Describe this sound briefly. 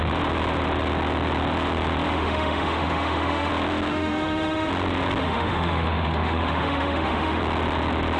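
XY250STXE quad's engine running under way on a rough dirt track, its pitch rising several times as it is opened up.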